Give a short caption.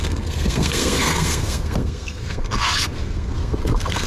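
Handling a plastic cooler box.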